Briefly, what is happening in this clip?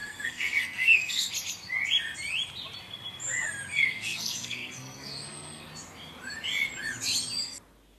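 Songbirds chirping and singing, many short calls overlapping over a steady low background hiss.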